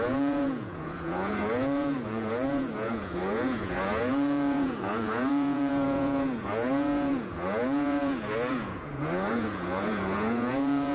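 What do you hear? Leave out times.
Snowmobile engine revving up and down under throttle while the sled works through deep snow.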